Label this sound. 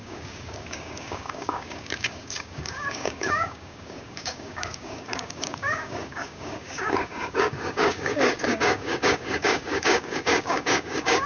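dog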